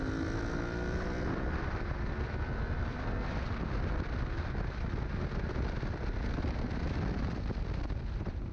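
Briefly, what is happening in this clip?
Onboard sound of a 125 cc motorcycle being ridden.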